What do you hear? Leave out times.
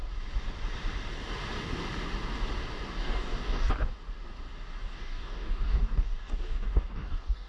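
Water splashing and sloshing against a surfboard, with steady wind rumble on an action camera's microphone and many short splashes from hand paddling. Later the rush of breaking whitewater grows as the board catches a wave and rides it in toward the shore.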